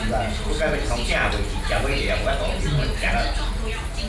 Beitou, Taipei - In the restaurant
In the restaurant, Several workers are to discuss the news on television, Sony PCM D50 + Soundman OKM II
北投區, 台北市 (Taipei City), 中華民國